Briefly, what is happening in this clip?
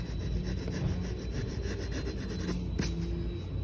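Pencil sketching on sketchbook paper: faint scratching and rubbing strokes over a low steady room hum.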